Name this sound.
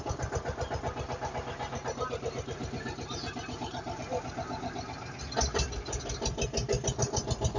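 tractor engine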